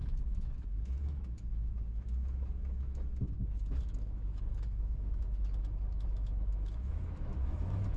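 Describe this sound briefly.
Chevy K5 Blazer on the move, its engine and drivetrain giving a steady low drone.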